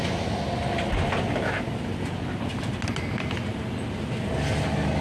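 Steady low background hum with a few sharp clicks or taps: a loud one about a second in and a quick run of three or four near the middle.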